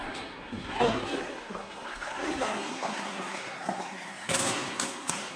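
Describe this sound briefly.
Water splashing and trickling around a sea kayak paddled through a sea cave, with a few louder splashes of paddle strokes dipping in.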